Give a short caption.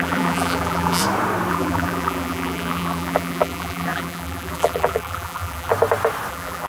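Machine-shop room tone.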